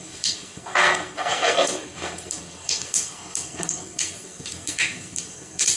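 Mustard seeds spluttering in hot mustard oil in a small tadka ladle: a louder sizzling burst about a second in, then sharp, irregular pops, a few each second. The popping is the sign that the oil is hot enough for tempering.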